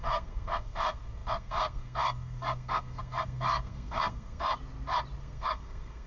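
Egyptian goose calling in a fast series of short, harsh honks, about three a second, which stops shortly before the end.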